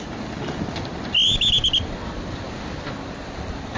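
A short, shrill, trilling whistle about one and a half seconds in, lasting about half a second and the loudest thing heard, over the steady rush of the flooded river.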